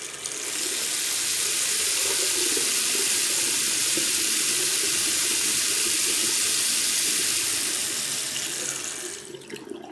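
Water running into a stainless-steel kitchen sink as the supply line is drained through a tap whose spindle has been removed. It is a steady rush that swells about half a second in and dies away near the end as the water runs out.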